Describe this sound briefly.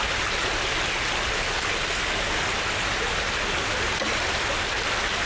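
Steady creek ambience, an even hiss of water and open air.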